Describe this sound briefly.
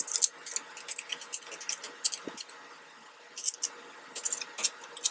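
Power drill running.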